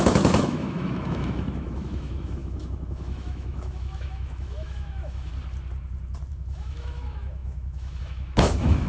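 Close, rapid automatic gunfire in one sustained burst lasting about a second and a half, followed by scattered fainter shots. One single loud blast comes near the end.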